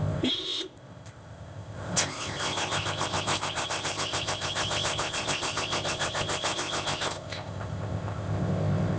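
A short beep about half a second in. Then the Volvo FM 370 truck's starter cranks the diesel engine with a fast rhythmic pulse for about five seconds and stops without the engine catching: a crank-but-no-start, because the new engine ECU's chassis ID does not match while the data link is connected.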